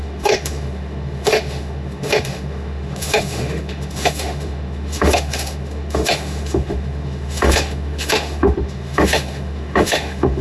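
Kitchen knife chopping wild onions on a bamboo cutting board: single sharp knocks of the blade through onion into the board, at uneven intervals of about one a second, coming closer together in the second half.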